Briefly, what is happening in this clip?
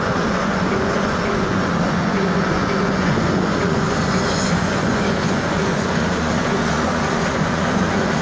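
Steady engine drone and tyre and road noise inside the cab of a large road vehicle cruising along a paved highway.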